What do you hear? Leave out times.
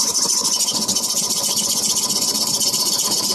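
Hacksaw cutting through a metal rod clamped in a bench vise: a steady run of back-and-forth strokes with a high, rasping hiss.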